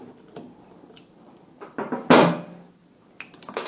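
Small clicks of a T-handle hex key working a battery terminal screw, then a sharp knock just over two seconds in as the metal key is set down on the floor, and a shorter clatter near the end as the battery cables are handled.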